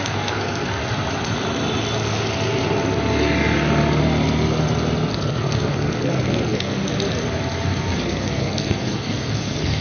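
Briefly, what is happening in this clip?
Heavy rain pouring onto flooded pavement, a steady hiss.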